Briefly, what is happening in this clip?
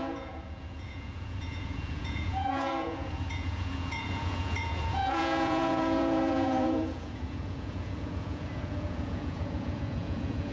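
Approaching diesel freight locomotive sounding its multi-note air horn in five blasts, the fourth one short, ending in the long-long-short-long grade-crossing signal, over a steady low engine rumble. After the last blast the train rolls past with a steady rumble of freight cars on the rails.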